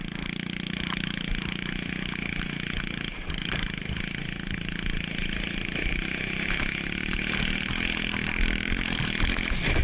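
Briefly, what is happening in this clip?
Pit bike engine running steadily as it tows a plastic sled through snow.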